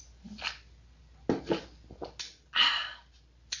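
A person drinking soda from a glass: short swallowing and mouth noises, a few sharp clicks as the glass is handled, and a breathy exhale about three seconds in.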